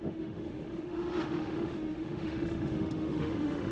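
A road vehicle driving by on the adjacent road: a steady engine and tyre drone with a strong hum.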